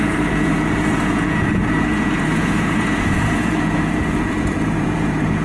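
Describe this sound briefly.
New Holland four-wheel-drive compact tractor's diesel engine running steadily while dragging a chain harrow, with a few short knocks now and then.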